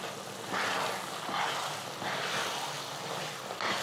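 Steel spoon stirring thick rice kesari cooking in ghee in a nonstick pan: a few scraping, sizzling strokes, with a sharp click near the end.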